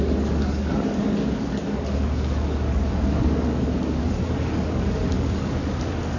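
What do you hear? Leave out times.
Steady broad roar of a Boeing 777-200ER's Rolls-Royce Trent engines as the airliner passes overhead on approach, heard from the ground as a rumbling jet noise.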